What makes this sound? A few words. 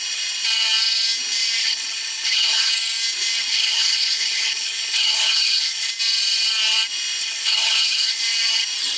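milling machine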